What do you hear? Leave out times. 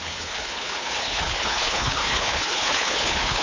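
Alpine mountain stream rushing over rocks, a steady loud rush of water.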